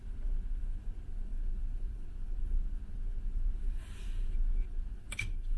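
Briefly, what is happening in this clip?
Low, fluctuating rumble aboard a ferry at sea.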